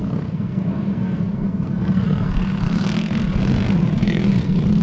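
A pack of small racing engines running together at speed, a steady buzz, with wind buffeting the microphone.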